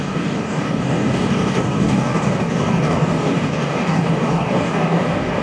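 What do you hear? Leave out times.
Steam locomotive 65 1049, a DR class 65.10 tank engine, passing with a passenger train.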